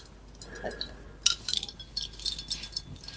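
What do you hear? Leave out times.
A drinking glass being handled.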